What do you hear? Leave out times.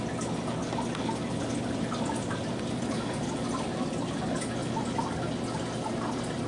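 Aquarium water trickling and dripping, with many small scattered splashes over a steady low hum.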